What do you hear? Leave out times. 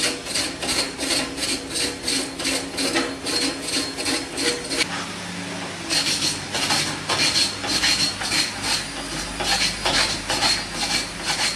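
A long-handled lathe tool cutting into a large log spinning on a wood lathe: a steady rasping scrape of the tool on the wood.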